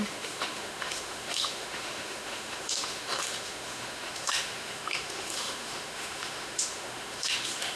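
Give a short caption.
Close-up eating sounds of two people chewing stewed oxtail and rice eaten by hand: irregular wet mouth smacks and clicks scattered throughout.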